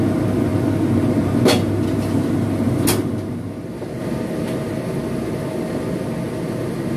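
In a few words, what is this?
spatula on wok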